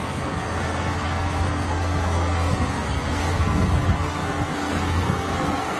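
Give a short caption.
Shantui bulldozer's diesel engine and steel tracks running steadily.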